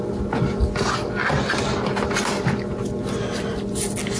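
A few faint clicks and rustles of a plastic dropper bottle being lifted out of a plastic soil-test-kit tray by a gloved hand, the sharpest click about one and a half seconds in.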